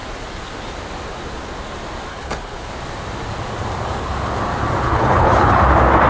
Soundscapes > Urban
Exterior ambience. Windy. Close to a busy road. AT BP4025 (X/Y) (inside Rycote's BBG with fur) into Sound Devices 302 into Sony M10 (Line input). Would be useful if Low pass EQ filter to remove the plants moved by the wind. ··························· Ambiente exterior. Soplaba viento. Cerca de una carretera concurrida. AT BP4025 (X/Y) (dentro del BBG de Rycote, con el pelo) al Sound Devices 302 al Sony M10 (Entrada de Línea). Quizás sirva con un Filtro pasa bajos para quitar la vegetación que mueve el viento.